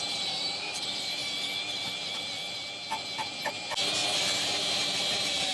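Cordless drill spinning a wire brush against the stucco wall and metal flashing, scrubbing off loose stucco and tar debris before sealing. A steady high motor whine that gets much louder about two-thirds of the way through, as the brush is pressed in.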